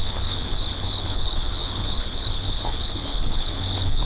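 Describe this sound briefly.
Crickets chirring steadily in a high, continuous band.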